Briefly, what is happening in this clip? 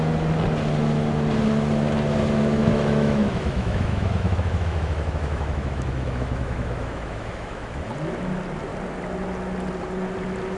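Motorboat engine running steadily over a wash of water and wind noise.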